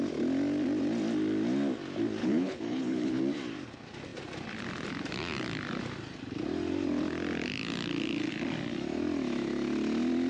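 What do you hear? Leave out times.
Dirt bike engine at race pace, heard from an on-board camera: the engine note rises and falls as the throttle is worked, and several times it drops back sharply when the rider rolls off before pulling hard again. A hiss of wind and sand comes and goes over the engine.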